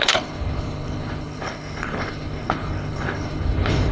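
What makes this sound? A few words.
keyboard typing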